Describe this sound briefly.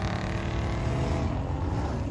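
Lifted mud truck engines revving hard while plowing through flooded mud, the engine pitch rising and falling over and over, over the hiss of water and mud being thrown up.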